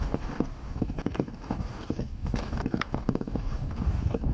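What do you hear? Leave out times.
Mountain bike riding fast down a rocky, gravel trail: tyres crunching over loose stone and the bike rattling with dense, irregular clicks and knocks, over a low rumble of wind on the microphone.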